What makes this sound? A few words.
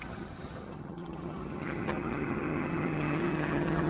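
outboard motor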